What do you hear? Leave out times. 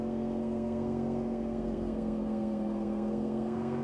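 Sport superbike engine running hard, loud throughout.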